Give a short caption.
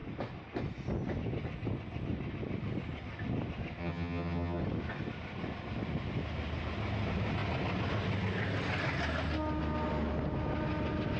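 An oncoming diesel-hauled express of LHB coaches passes close by on the adjacent track, with heavy wheel-and-rail rumble, clatter and rushing air.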